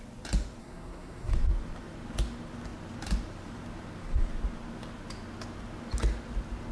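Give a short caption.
Topps Chrome baseball cards flipped through by hand: irregular sharp clicks and light taps as the stiff cards are slid off the stack one after another, with a few low bumps from handling.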